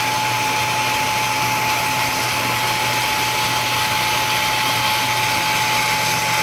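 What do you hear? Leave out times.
Small motor of an Attack Spider woodpecker deterrent whirring steadily as it winds the toy spider back up its line.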